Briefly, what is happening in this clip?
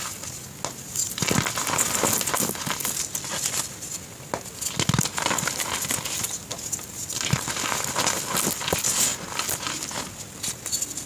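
Hands crushing and crumbling heart-shaped blocks of reformed gym chalk into loose powder: irregular dry crunches and sharp snaps, with softer powdery crumbling between them.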